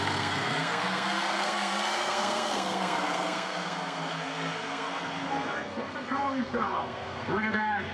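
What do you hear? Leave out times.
Two Pro Outlaw 632 drag cars' big-block V8 engines holding at the starting line with a steady low drone.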